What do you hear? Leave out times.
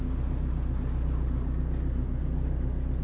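Scania marine diesel engine of a fishing cutter running steadily, heard from inside the cabin as a low, even drone.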